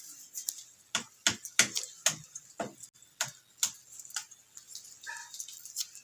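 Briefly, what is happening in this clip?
Metal cookware being handled: scattered clinks, knocks and clatters of steel bowls, an aluminium pot and lid.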